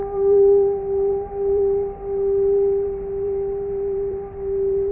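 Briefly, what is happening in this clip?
Tibetan singing bowl sung by rubbing a wooden stick around its rim: one sustained ringing tone with a fainter higher overtone, swelling and fading in a slow wavering pulse and gradually growing quieter.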